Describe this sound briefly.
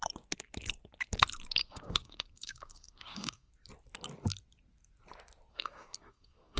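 Wet mouth sounds of licking and lip smacking directly on the silicone ear of a binaural microphone: irregular sharp clicks and smacks.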